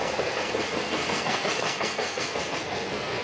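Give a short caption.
Long electric freight train of loaded container wagons rolling past, wheels clattering over the rail joints with a steady rumble.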